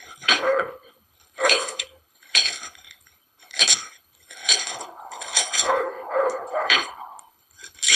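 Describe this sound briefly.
Kitchen knife slicing frozen chicken liver on a ceramic plate.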